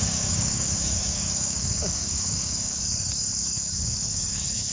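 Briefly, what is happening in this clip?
Steady, high-pitched outdoor insect chorus.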